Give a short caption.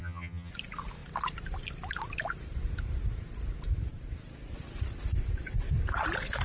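Shallow muddy water sloshing and splashing in small bursts as a hand net is scooped through it.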